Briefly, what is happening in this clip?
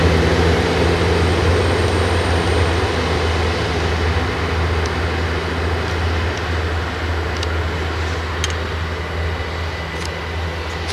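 Alstom Coradia LINT diesel multiple unit pulling away from a station.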